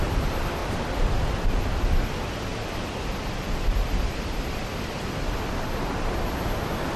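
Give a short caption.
Wind blowing over the microphone.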